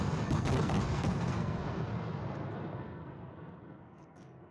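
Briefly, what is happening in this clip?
Aerial fireworks going off.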